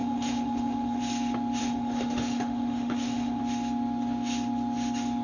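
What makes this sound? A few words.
digging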